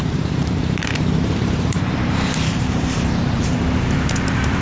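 Steady low outdoor rumble with a few short, sharp clicks scattered through it, and no firecracker bang: the fuse of the firecracker has gone out.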